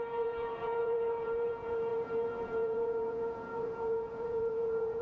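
A distant A.C.A. P-15 outdoor warning siren sounding a steady alert tone that holds one pitch, its level wavering slightly. Wind noise runs underneath.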